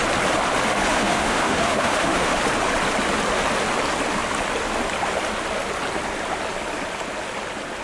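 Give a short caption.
Shallow stream running and babbling over stones, steady.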